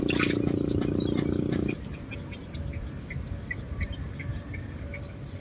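A steady droning hum that cuts off suddenly about one and a half seconds in. After it, only faint, short, scattered chirps remain.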